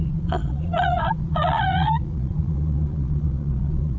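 A woman making two short, wavering, warbly noises with her voice, about a second in and again half a second later, over the steady low hum of a car cabin.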